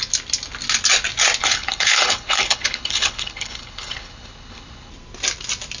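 Foil wrapper of a Panini Mosaic football card pack crinkling and tearing as it is opened, a quick run of crackles loudest about two seconds in. Then it fades to a few faint crinkles near the end.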